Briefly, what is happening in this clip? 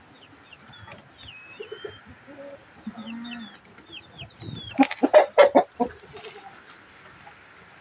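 Aseel chickens clucking now and then, sparse low clucks with long gaps between them.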